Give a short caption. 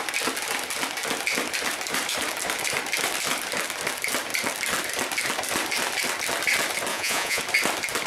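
Plastic protein shaker bottle holding whey powder, creatine and water, shaken hard and fast.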